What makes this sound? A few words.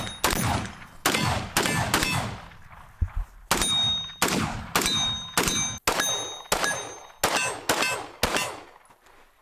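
gunshots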